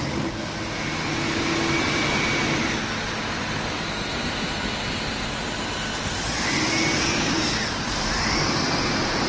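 SANY SRSC45H reach stacker's diesel engine running close by, a steady rushing noise that grows louder twice, with a faint whine each time.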